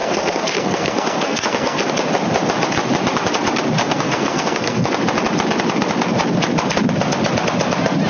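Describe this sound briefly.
Batteria bolognese ground fireworks going off: a rapid, unbroken string of firecracker bangs at a steady loudness.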